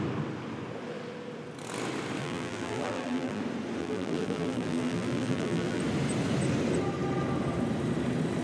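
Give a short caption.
A group of motorcycles riding slowly past under a stone arch, several engines running at low speed.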